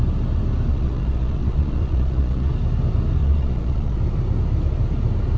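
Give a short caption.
Ram pickup truck idling, a steady low rumble heard from inside its cab.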